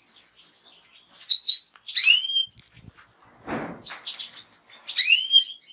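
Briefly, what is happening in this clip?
European goldfinch singing: a long, busy run of quick twittering and trilled phrases with a few rising notes.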